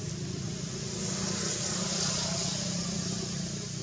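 Motor vehicle engine running steadily in the background, with a hiss that swells about halfway through and then fades.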